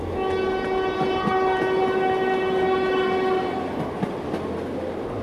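Train horn sounding one long steady blast of about three seconds, over the continuous rumble of the train.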